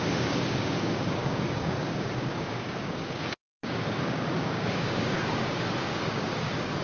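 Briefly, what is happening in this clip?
Ocean surf and rushing water on a POV camera's microphone, in three stretches that cut off abruptly. The first stretch is the loudest, with a heavy low rumble.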